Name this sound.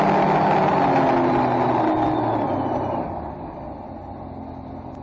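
boat engine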